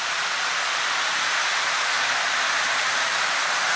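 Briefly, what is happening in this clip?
Model electric trains running around the track loops of a layout.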